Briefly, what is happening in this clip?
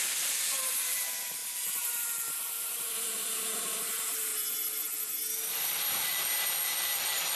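Angle grinder with an abrasive disc grinding rust off the steel of a meat cleaver, throwing sparks.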